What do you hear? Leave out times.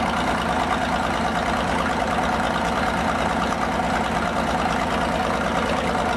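Cletrac Model BG crawler tractor's engine running steadily.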